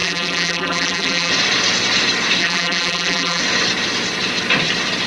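Fountain water splashing: a steady rushing spray, with a short sharp knock near the end.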